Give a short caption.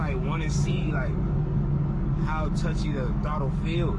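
Chevrolet Camaro SS V8 heard from inside the cabin, droning steadily at freeway cruise.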